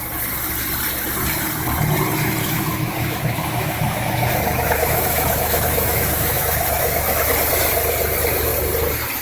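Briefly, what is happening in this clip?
Motorboat engine running under way, with water rushing in the wake.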